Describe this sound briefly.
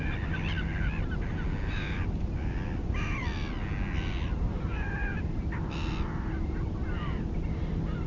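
Waterbirds calling: many short, harsh cries that rise and fall in pitch, some honk-like. Beneath them run a low background rumble and a steady low hum that comes and goes.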